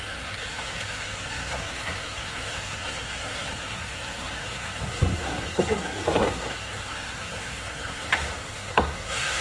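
Chicken and bacon sizzling in a wok while a wooden spoon stirs them, scraping across the pan from about halfway and knocking against the wok several times near the end.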